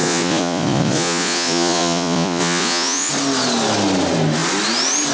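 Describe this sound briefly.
Compound-turbocharged AU Falcon's four-litre Intech inline-six being revved over and over.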